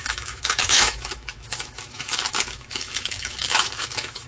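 A plastic trading-card pack wrapper being torn open and crinkled by hand, in a run of short crackles, loudest about a second in and again near the end.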